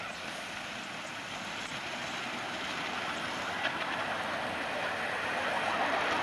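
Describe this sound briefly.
A 7¼-inch gauge miniature steam locomotive hauling passenger riding cars runs past close by.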